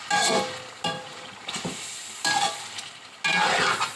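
Steel slotted spoon scraping and stirring chicken pieces around a metal pot, about five separate strokes of metal on metal over a low sizzle of frying. The chicken is being fried with ginger-garlic paste to cook off the paste's rawness.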